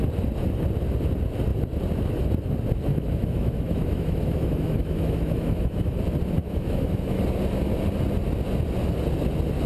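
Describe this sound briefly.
Car engine pulling hard around a race track at lap pace.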